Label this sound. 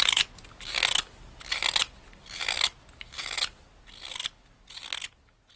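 knife cutting wood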